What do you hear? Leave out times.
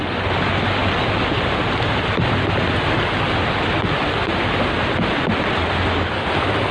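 Steady rushing water from a swollen, muddy river, with a few sharp drips or ticks scattered through it.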